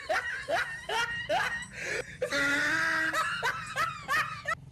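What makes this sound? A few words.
laughter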